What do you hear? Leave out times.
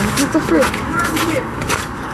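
Handheld camera carried by someone walking: footsteps and handling knocks over a steady rushing noise.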